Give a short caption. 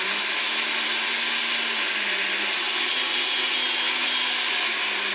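Countertop jug blender running continuously, blending soaked chickpeas and water into houmous paste.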